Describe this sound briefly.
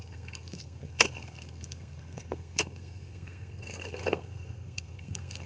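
Long-handled shovel digging a trench in dry, clumpy earth.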